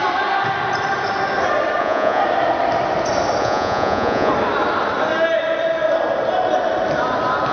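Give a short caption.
Futsal being played on an indoor court in a large, echoing hall: the ball thuds when kicked, shoes squeak briefly on the wooden floor, and players call and shout to each other throughout.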